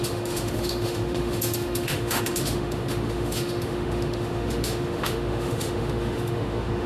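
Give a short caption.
Inside a Keikyu New 1000 series railcar standing still: a steady electrical hum from the car's equipment, with scattered light clicks and rattles.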